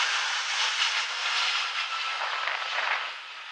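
Jet engines of an Airbus A319 airliner on landing approach: a steady rushing noise as it passes, fading about three seconds in as the plane moves away.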